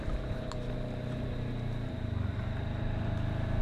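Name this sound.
UTV engine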